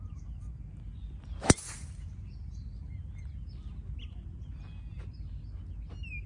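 A golf driver strikes a ball off the tee, one sharp hit about one and a half seconds in with a brief ring after it. Faint bird chirps sound in the background.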